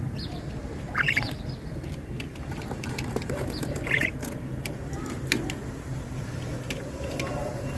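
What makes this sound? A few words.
budgerigar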